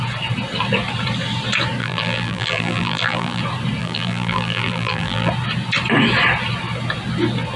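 A man chewing a mouthful of rice and boiled pork with his mouth closed: a few faint, irregularly spaced mouth clicks and a short smack about six seconds in, over a steady low hum.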